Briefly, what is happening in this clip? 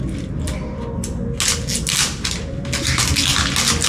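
Crinkling and tearing of a toy surprise egg's wrapping being peeled off by hand: a few scattered crackles.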